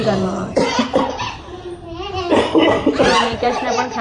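A person coughing, several sharp coughs broken up by laughter and talk.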